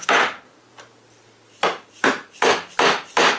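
Rubber mallet knocking a new wooden rocker onto the legs of a rocking chair, seating it for a test fit: two strikes, a short pause, then five more in quick succession.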